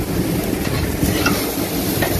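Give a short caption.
Wind buffeting the microphone as a steady low rumble.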